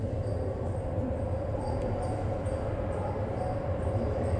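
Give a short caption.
JR East E233 series 2000 subway-through train approaching through the tunnel: its rumble and a steady hum grow steadily louder.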